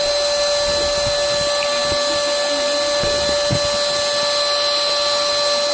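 Spray painting machine running: a steady motor whine over an even hiss, with a few light knocks.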